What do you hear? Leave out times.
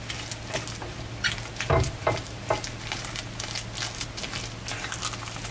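A spoon stirring a thick batter of grated lotus root, vegetables, egg and pancake mix in a bowl: soft scrapes and scattered clicks of the spoon against the bowl.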